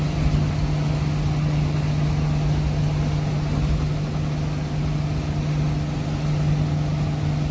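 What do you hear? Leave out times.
Straight-piped Isuzu 6BD1-T turbo-diesel straight-six of a 1991 Isuzu FTR dump truck, its muffler cut off, running steadily at highway speed, heard from inside the cab as an even drone over road rumble.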